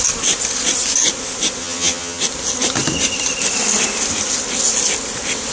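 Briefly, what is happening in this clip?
Honey bees buzzing steadily around an opened wooden box hive. Scattered clicks and knocks of wooden hive frames being handled.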